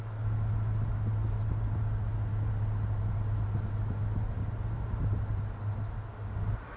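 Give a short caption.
The 1966 Ford F100 pickup's 302 (5.0 L) V8 running steadily at cruising speed, heard from inside the cab as a low drone with road noise.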